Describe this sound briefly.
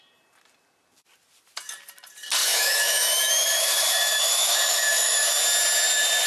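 A few light clicks and handling knocks on steel.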